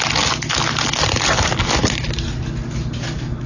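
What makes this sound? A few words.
card pack wrapper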